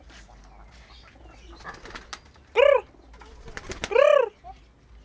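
Domestic pigeons around a loft, with a few sharp claps and two loud drawn-out calls about a second apart, each rising and then falling in pitch.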